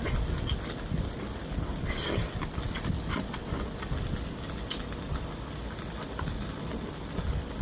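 Close-up chewing and mouth noises of someone eating grilled pork belly, soft and irregular, with a few sharp clicks, the clearest about three and a half seconds in.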